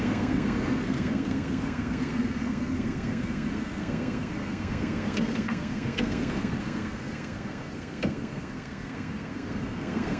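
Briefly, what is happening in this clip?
Steady rush of wind and sea as a sailing yacht drives through a rough, whitecapped ocean, with wind buffeting the microphone into a low rumble. A few light knocks come from the boat.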